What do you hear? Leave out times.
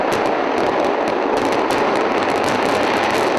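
Fireworks display.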